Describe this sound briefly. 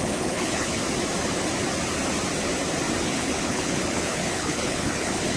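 Mountain stream rushing and splashing over boulders in small whitewater cascades, a steady unbroken rush of water.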